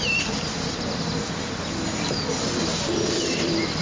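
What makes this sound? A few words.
songbird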